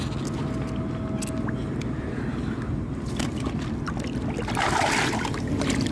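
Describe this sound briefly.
Water sloshing and trickling around a small fishing boat while a wet fishing net is handled, with scattered light knocks and rustles.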